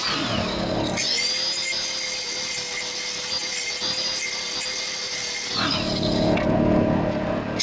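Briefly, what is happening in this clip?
Electric angle grinder switched on and running with a steady high whine.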